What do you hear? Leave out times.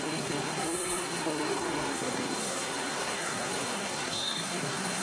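Road traffic crossing a level crossing: a light truck's diesel engine running as it pulls across, mixed with motorcycle engines and road noise.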